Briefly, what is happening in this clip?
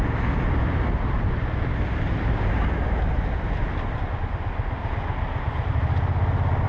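Motorcycle engine running at low revs while the bike waits in traffic.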